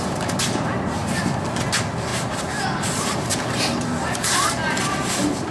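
Bare feet sliding and stepping on rubber floor mats, with cloth rustling as the practitioner moves, heard as a string of short brushing sounds over a steady background hiss.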